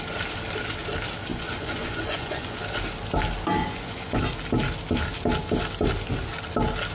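Butter and flour sizzling gently in a stainless steel pot as the flour is lightly toasted for a roux, stirred with a wooden spatula. About halfway through the spatula starts knocking and scraping against the pot, a quick irregular series of knocks, two or three a second.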